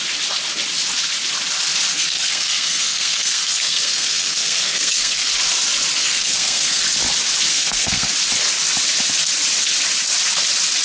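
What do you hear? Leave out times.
A steady hiss of falling water pattering on rock.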